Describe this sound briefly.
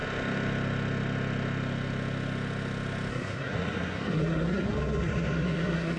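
Honda EU2200i inverter generator's single-cylinder engine, running on propane, holding a steady note.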